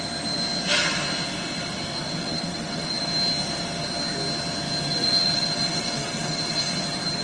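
Steam locomotive running slowly toward the listener, a steady low rumble with a hiss over it and a brief louder hiss about a second in.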